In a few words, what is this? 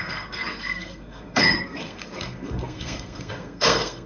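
tableware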